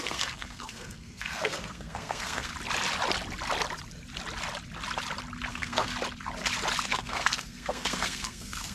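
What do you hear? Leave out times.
Shallow water splashing and sloshing in quick, irregular bursts as hands work through it to catch fish.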